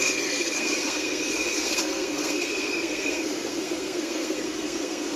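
TIG welding arc brazing brass onto steel at a low 65 amps: a steady hum over a hiss, with a faint high whine during the first half.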